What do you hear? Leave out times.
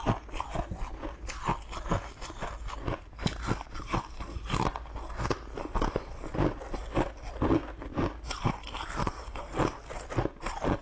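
Chunks of freezer frost being bitten and chewed close to a lapel microphone.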